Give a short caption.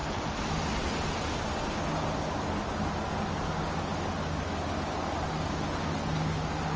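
Steady rushing noise of wind through the woods, with a faint low hum underneath.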